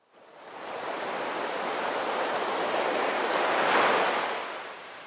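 Ocean waves washing onto a beach, a steady surf hiss that swells to a peak about four seconds in and then ebbs away.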